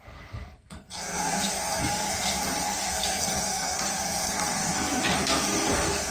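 Bathroom tap turned on and running steadily into the sink, starting with a short burst and a click about half a second in before settling into a constant flow.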